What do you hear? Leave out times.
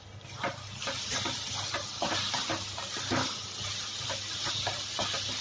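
A spatula stirring corn kernels, onion and spices in a metal kadai, with scraping and clicking strokes against the pan.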